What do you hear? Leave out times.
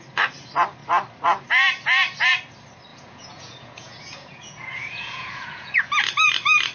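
Female Javan myna (jalak kebo) calling vigorously.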